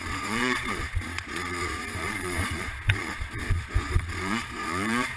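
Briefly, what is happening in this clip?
Dirt bike engine, its top end freshly rebuilt, revving up and dropping back over and over as the rider works the throttle, with frequent low knocks.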